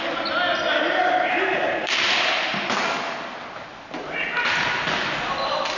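Ball hockey play on a gymnasium floor: several sharp clacks of sticks and the ball hitting the hard floor, with the loudest about two seconds in, each ringing on in the hall's echo, amid players' shouts.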